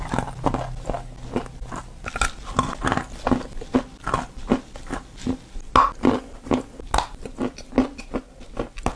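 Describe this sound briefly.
Chunks of white chalk being bitten and chewed right at a clip-on microphone: a dense run of crisp crunches, one close after another.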